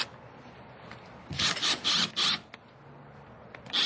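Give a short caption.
Cordless drill running in short bursts, drilling holes into a stucco wall.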